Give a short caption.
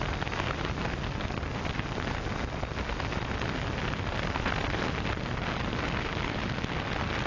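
Hexacopter drone in flight, heard from its own onboard camera: a steady rushing hum of the rotors with wind on the microphone and a constant low drone underneath.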